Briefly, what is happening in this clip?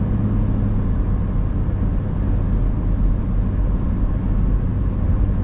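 Steady road noise of a car driving, heard from inside the cabin: a low engine and drivetrain drone with tyre noise on wet pavement.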